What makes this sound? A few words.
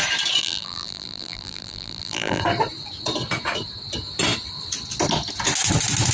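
water tap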